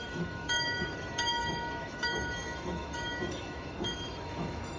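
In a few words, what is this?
bell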